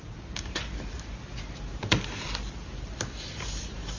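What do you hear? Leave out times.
Hands packing photocards: plastic cases and sleeves tapping and clicking as they are handled and set down, with plastic and paper crinkling as the packet is wrapped.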